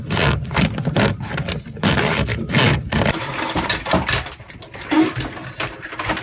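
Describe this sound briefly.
Irregular clicks, knocks and rustles of hands working wires and corrugated cable loom inside a wooden cabinet.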